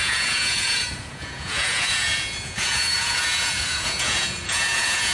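Freight cars of a loaded rock train rolling past, their steel wheels squealing on the rails. The high-pitched squeal swells and fades about four times.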